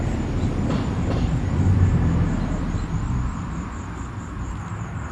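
Low outdoor rumble that swells about two seconds in and then eases off, with the character of road traffic or wind.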